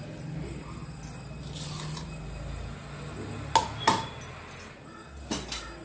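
Kitchen containers clinking sharply as they are picked up and set down on the counter: two clinks about three and a half seconds in and two more about five and a half seconds in, over a low steady hum.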